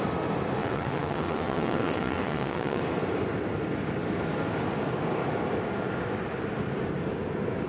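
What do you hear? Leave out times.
Boeing 757 freighter's twin jet engines spooling up to takeoff thrust.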